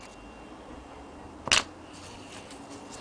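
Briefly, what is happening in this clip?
Handling noise from a hand-held recording phone.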